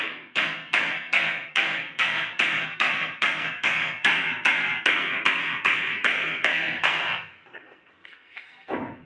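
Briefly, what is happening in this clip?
Hand hammer driving nails into the wooden battens of a wardrobe frame.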